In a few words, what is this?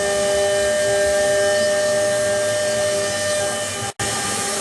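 CNC router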